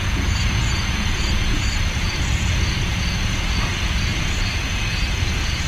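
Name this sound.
cricket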